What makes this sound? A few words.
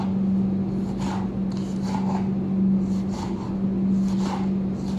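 knife chopping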